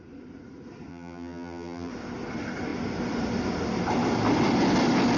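Freight train hauled by a JR EF64 electric locomotive approaching and passing through a station. Its rumble and wheel noise on the rails grow steadily louder and are loudest as the locomotive arrives alongside, about four seconds in.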